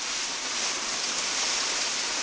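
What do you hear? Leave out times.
Heavy rain on a moving motorhome, heard from inside the cab: a steady hiss of rain on the windscreen and body, mixed with tyres on the wet road.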